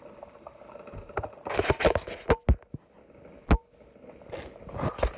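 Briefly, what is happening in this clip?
A steady hum in a kitchen, with scattered clicks and knocks.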